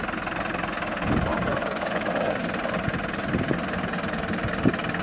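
Mercedes Vario 818 truck's four-cylinder diesel engine running at low revs as the camper crawls slowly over a rough gravel track, with a few short knocks over the steady engine sound.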